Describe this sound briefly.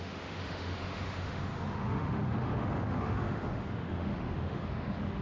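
Steady drone of road traffic and running vehicle engines.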